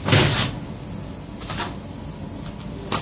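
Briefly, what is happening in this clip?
Paper album sleeves and packaging being handled on a table: irregular rustling, crinkling and light taps, with a few louder knocks as items are set down.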